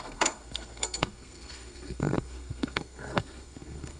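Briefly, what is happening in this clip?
Irregular clicks, knocks and metal clinks as a plastic upper-receiver clamshell is set between the jaws of a steel bench vise and the vise handle is turned to clamp it.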